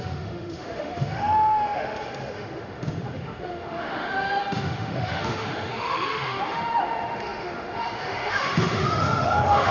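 Indoor volleyball rally in a reverberant gym: the ball struck with sharp thuds, sneakers squeaking on the hardwood floor, and spectators chattering. The crowd noise swells to a cheer near the end as the point is won.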